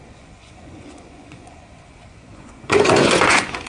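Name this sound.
plastic packaging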